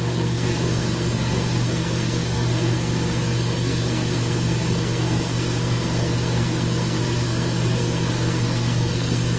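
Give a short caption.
A steady low mechanical hum at an even level, unchanging throughout, with no other distinct sounds.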